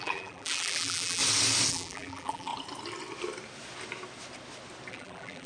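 A couple of sharp clinks, a glass tumbler knocked on the ceramic sink, then a bathroom tap runs into the sink for about a second and a half and shuts off, followed by faint handling sounds.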